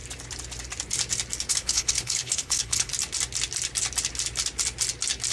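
Small needle-tip applicator bottle being shaken, the BB mixing balls inside clicking against its walls in a fast, even rattle of about six or seven clicks a second, starting about half a second in. The shaking mixes TLP pigment into alcohol to make an alcohol ink.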